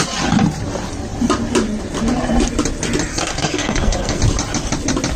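A long metal ladle stirring rice through boiling biryani in a large aluminium pot, clicking and scraping against the pot. The clicks grow quicker and more regular in the second half, about five a second.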